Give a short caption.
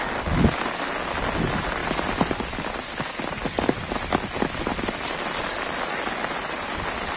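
Steady rain falling on leaves and a muddy dirt road.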